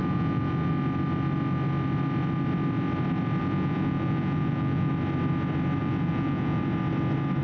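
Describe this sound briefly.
Steady cabin noise of a Boeing 777-300ER climbing after takeoff: the drone of its GE90 engines and the rush of air past the fuselage, with several constant humming tones running through it.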